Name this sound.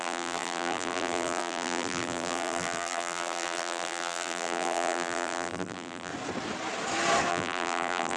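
race car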